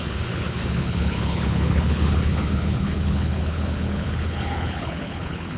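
A motor vehicle engine running with a low hum that swells louder in the middle and then eases off, over a steady high hiss.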